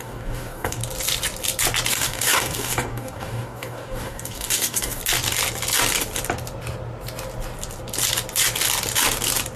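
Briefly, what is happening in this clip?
Trading card box packaging and pack wrappers being torn open and crinkled by hand, in irregular bursts of rustling and tearing with short clicks between.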